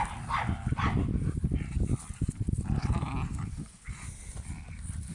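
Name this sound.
dog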